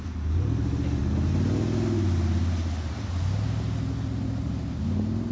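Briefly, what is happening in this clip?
Vehicle engine revving hard in repeated surges while driving through a mud pit.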